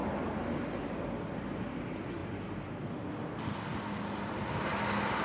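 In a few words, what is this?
garbage truck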